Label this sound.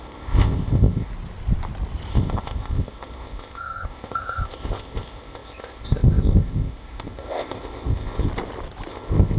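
wind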